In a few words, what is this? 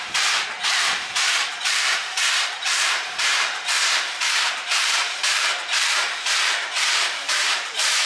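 steam locomotive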